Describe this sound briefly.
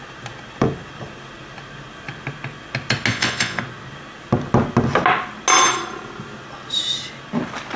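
Metal spoon clinking and scraping against a plastic hair dryer and a powder container as baby powder is spooned into the dryer's nozzle.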